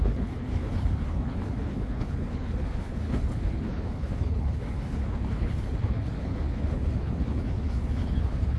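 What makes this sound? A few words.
traffic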